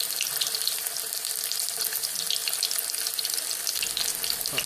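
Pieces of rohu fish sizzling and crackling as they fry in hot oil in a kadhai, with a steady run of small spatters.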